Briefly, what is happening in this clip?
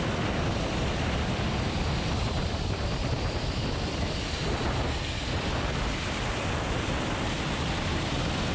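Rental kart's Honda GX390 single-cylinder four-stroke engine running hard on track, its note rising and falling with the throttle, under heavy wind rush on the onboard microphone.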